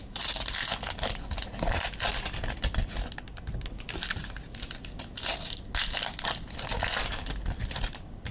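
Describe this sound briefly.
Foil trading-card pack wrappers being torn open and crinkled by hand, in repeated short rustling bursts.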